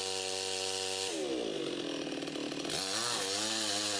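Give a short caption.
Stihl two-stroke petrol chainsaw running loud while cutting through a coconut trunk.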